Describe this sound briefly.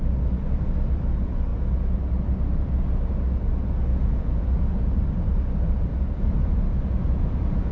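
Scania S500 truck's 13-litre straight-six diesel running steadily under way, a deep, even drone.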